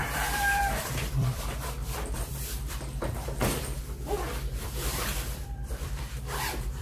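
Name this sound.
rooster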